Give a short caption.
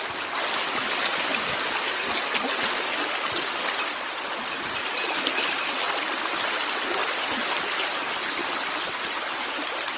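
Shallow mountain stream running over a rocky riffle.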